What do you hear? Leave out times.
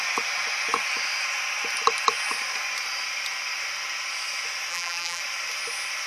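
Ghost box radio hissing with steady static.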